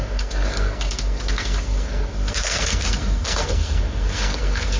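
Spring greens being torn apart by hand: irregular, fairly faint crisp snaps and rustles of the leaves and stalks.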